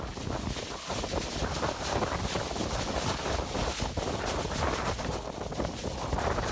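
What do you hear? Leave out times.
Strong wind gusting and buffeting the microphone, with a loose sheet of thin plastic flapping and crackling in it.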